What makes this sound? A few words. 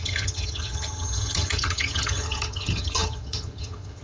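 pouring liquid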